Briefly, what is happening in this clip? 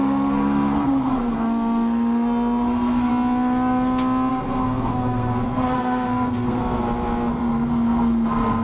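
Honda Cup race car's engine at high revs, heard from inside the cabin.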